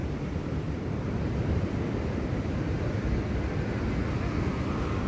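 Steady rushing and churning of turbulent water spilling over a concrete weir sill.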